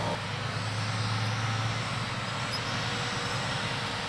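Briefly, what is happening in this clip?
Fendt 939 Vario tractor's six-cylinder diesel engine running steadily under load while pulling a planter.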